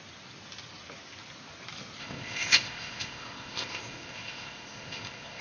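A handful of sharp clicks and taps of chopsticks and utensils against plates and bowls during a meal, the loudest near the end.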